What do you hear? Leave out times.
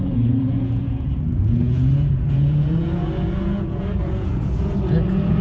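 Car engines revving hard as cars drift in the street, engine pitch repeatedly rising and falling.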